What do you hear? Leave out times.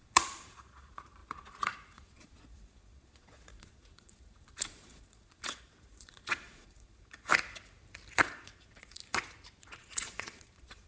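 Slime being peeled and pulled out of a compartmented plastic container: irregular tearing and crackling sounds with sharp plastic clicks.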